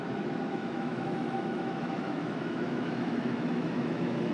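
Tokyo Metro Tozai Line subway train moving along the station platform: a steady rumble of wheels and running gear with a faint steady whine over it.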